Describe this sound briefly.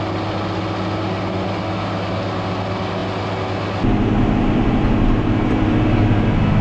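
Tractor pulling a mower-conditioner through heavy triticale, the engine under load with a steady, even drone.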